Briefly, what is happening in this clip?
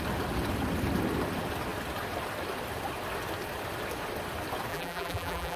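Shallow forest stream running over rocks: a steady rushing.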